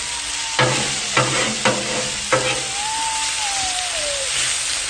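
Food sizzling steadily on a Blackstone steel flat-top griddle while a metal spatula mixes shredded hash browns. The spatula's edge knocks and scrapes against the cooktop four times in the first three seconds.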